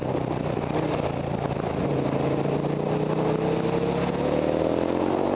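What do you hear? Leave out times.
Ducati Monster 1100 EVO's air-cooled V-twin engine at full riding pace.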